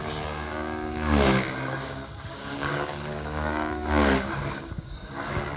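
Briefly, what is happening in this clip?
XLPower 700 V2 NME radio-controlled helicopter flying 3D aerobatics.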